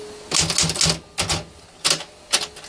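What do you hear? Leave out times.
1950s Royal HH manual typewriter being typed on.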